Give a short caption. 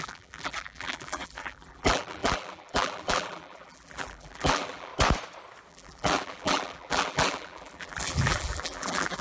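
Rapid pistol fire from a Tanfoglio Stock 2: sharp shots, mostly in quick pairs, in strings separated by short pauses.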